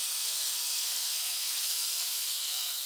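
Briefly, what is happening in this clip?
Belt grinder sanding a wooden knife handle on its small contact wheel: a steady grinding hiss.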